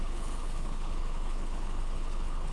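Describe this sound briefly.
2010 Subaru Forester's flat-four boxer engine idling steadily, heard from inside the cabin as a low, even hum.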